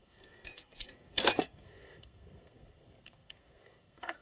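Irregular metallic clinks of a steel wrench and loose tools being handled at a car wheel. There is a cluster of sharp clinks in the first two seconds, the loudest about one and a half seconds in, then a few fainter taps near the end.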